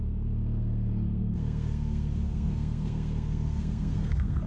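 Can-Am Maverick X3 Turbo's turbocharged three-cylinder engine idling steadily while warming up; about a second and a half in the sound suddenly turns brighter.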